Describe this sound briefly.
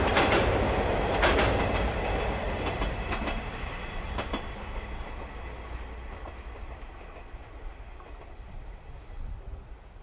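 Steam locomotive and its passenger coaches crossing a steel truss bridge.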